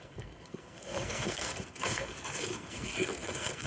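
Dry jute sticks catching fire in the firebox of a clay stove: irregular small crackles and snaps with a light rustle of the sticks, one sharper snap about one and a half seconds in. This is the kindling stage of lighting the stove from below, without kerosene.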